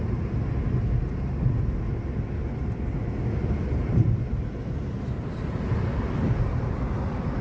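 Road and engine noise of a moving car heard from inside the cabin: a steady low rumble.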